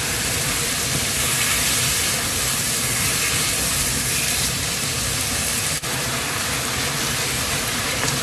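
Slices of beef sizzling steadily in a frying pan of bubbling soy-sauce glaze. There is a brief break about two-thirds of the way through, and the sound cuts off just before the end.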